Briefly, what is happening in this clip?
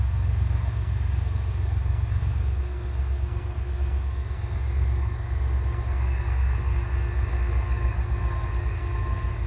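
Diesel locomotives of a Canadian Pacific freight train, led by an EMD SD70ACU, rumbling steadily as the train backs up slowly.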